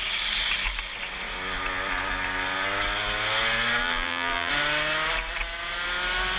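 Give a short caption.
Rotax Max 125cc two-stroke kart engine at racing speed, heard onboard. Its pitch climbs steadily along each straight and drops sharply as the throttle is lifted for corners, several times over.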